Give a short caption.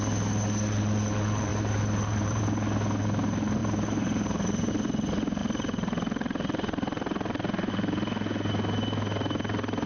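HAL Dhruv twin-engine army helicopter setting down and running on the ground: a loud, steady rotor drone under a high turbine whine.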